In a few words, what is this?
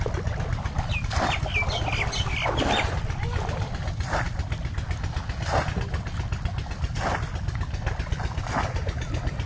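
water splash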